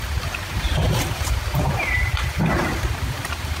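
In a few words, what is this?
leaf rustling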